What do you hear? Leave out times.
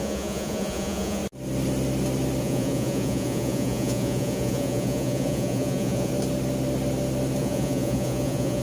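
Sumitomo S265 excavator's diesel engine running steadily under working load as it digs and lifts soil.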